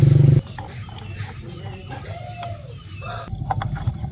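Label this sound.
drone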